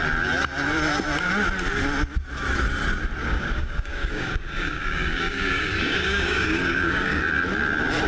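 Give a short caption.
Yamaha YZ125 single-cylinder two-stroke motocross engine, heard onboard, revving up and down repeatedly as the rider works the throttle and gears. The sound drops out briefly many times.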